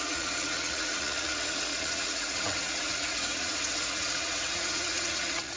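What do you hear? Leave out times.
Electric hand mixer running steadily at one speed, its beaters whirring in a stainless steel pot of liquid cake batter.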